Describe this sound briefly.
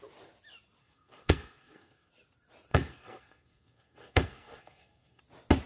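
Roundhouse kicks (mawashi geri) slapping into a padded striking target roped to a tree trunk.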